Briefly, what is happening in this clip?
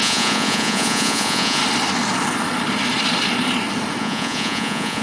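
Claas Jaguar 970 self-propelled forage harvester chopping maize, with a John Deere tractor and trailer running alongside: a steady engine drone under a wide hiss.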